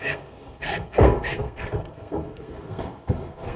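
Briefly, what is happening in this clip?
Irregular knocks and thumps from handling particleboard cupboard panels.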